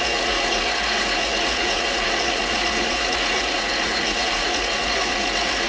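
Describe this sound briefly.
Mini lathe running with a steady whine of motor and gears, several tones held level throughout, as the tool bit cuts a bevel into the fin grooves of a Stirling engine power cylinder, dry without coolant.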